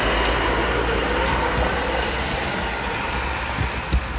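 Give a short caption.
Steady low outdoor rumble of wind on the microphone and road traffic.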